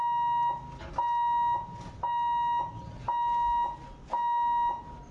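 Railway level-crossing warning hooter sounding a steady, high buzzing tone in on-off pulses, about one a second: the warning that the barrier booms are about to come down for an approaching train.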